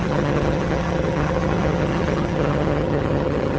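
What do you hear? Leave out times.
Tractor engine running with the rear PTO-driven snowblower spinning.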